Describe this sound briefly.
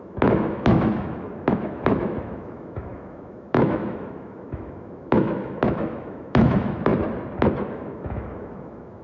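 Aerial firework shells bursting: a fading rumble.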